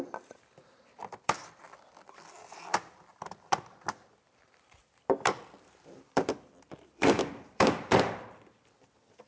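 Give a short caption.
A steel claw hammer tapping on a wooden block, driving a window glazing bead back into its snap-in seat in the frame. The sharp knocks come in short runs.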